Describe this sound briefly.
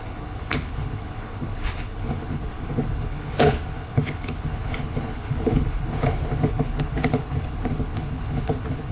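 Hand work on small parts of the air rifle.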